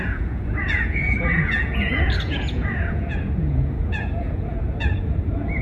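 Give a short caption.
Several small songbirds chirping and singing at once, their calls overlapping.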